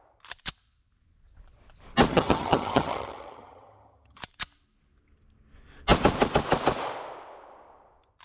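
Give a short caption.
Pistol fire from a 9mm CZ Shadow 2 Compact with a ported barrel.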